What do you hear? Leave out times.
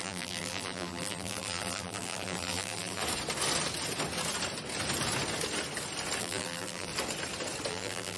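Industrial twin-shaft shredder running steadily, with a dense stream of cracks and snaps as it tears a motor scooter's plastic body panels and frame apart.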